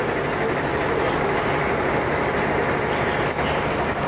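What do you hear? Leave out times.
Road traffic: a vehicle engine running, swelling slightly and easing off again as it passes.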